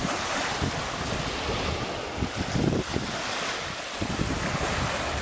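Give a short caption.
Small waves washing up and drawing back over a sandy shore.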